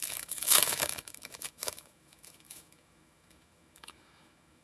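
Foil wrapper of a trading card pack torn open and crinkled by hand. The noise is loudest about a second in and thins out over the next second into a few faint taps.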